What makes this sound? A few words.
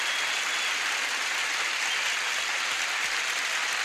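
audience applause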